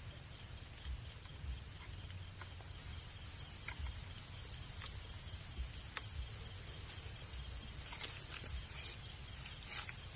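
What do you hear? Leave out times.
Insects keeping up one steady, high-pitched drone, with scattered faint ticks and a low rumble beneath.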